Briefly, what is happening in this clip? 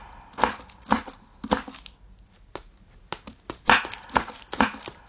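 Kitchen knife chopping cabbage on a wooden cutting board.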